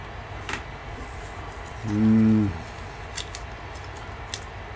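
A man's short, low hummed 'hmm' about two seconds in, the loudest sound here, with a few light clicks from a trading card being handled in the fingers.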